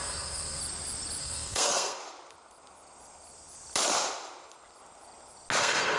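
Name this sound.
pistol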